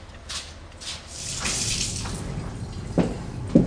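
Footsteps on pavement, about two a second, then a brief rush of noise and a low rumble, with two knocks near the end.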